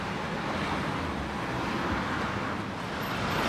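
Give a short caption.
Street traffic noise: a steady road hum with a vehicle passing close.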